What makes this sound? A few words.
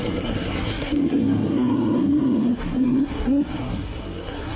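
dirt bike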